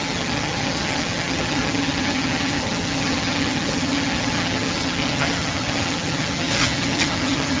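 A steady mechanical hum: a low drone with a few held higher tones over an even hiss, and two faint ticks about six and a half seconds in.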